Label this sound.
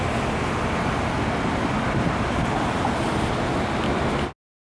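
traffic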